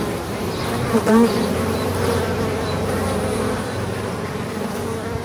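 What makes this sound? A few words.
bees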